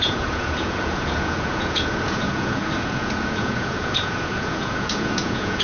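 Fledgling Nuttall's woodpeckers squeaking. About six short, high squeaks come at irregular intervals, the loudest about a quarter second in and several close together near the end.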